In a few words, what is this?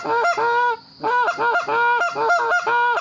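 goose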